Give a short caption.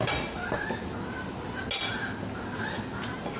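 Heavy cleaver chopping goat meat on a round wooden chopping block: a dozen or so sharp knocks at an uneven pace, some in quick pairs.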